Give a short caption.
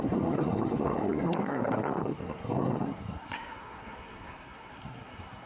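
Rustling and knocking of the camera being handled and moved, with wind buffeting its microphone.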